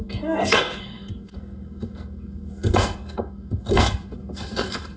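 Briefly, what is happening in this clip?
Chef's knife cutting raw peeled sweet potato into chunks on a wooden cutting board.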